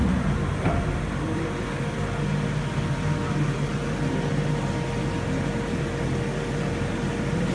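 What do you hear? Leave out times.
Richardon R 400 CNC gear hobbing machine running through a cut, a steady mechanical hum with a faint constant whine, under a flood of cutting oil splashing over the cutter and workpiece.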